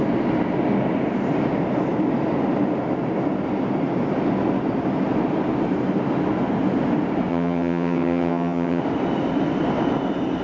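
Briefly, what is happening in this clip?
New York City subway trains rumbling through an underground station.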